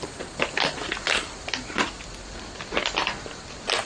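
Small plastic food pouch crinkling in the hands in short, irregular crackles as it is gripped and pulled at to tear open its top. The pouch is slippery and does not tear cleanly.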